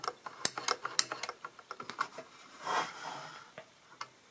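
Clicking of an Add-em toy adding machine's mechanism worked by hand, its button pulls and number wheels snapping in a quick run of sharp clicks. About three seconds in comes a short rustle of handling, then two more clicks near the end.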